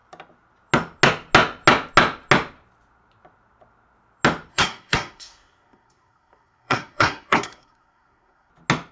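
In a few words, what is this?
chisel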